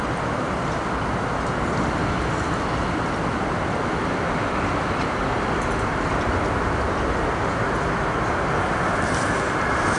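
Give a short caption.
Airbus A320 jet airliner on final approach, its engine noise growing louder as it comes in to land.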